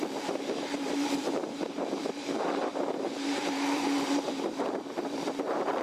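Mitsubishi MU-2B-40's twin Garrett TPE331 turboprop engines running at idle with the aircraft stopped, a steady loud drone with a constant low tone under a rushing propeller noise that swells and eases every couple of seconds.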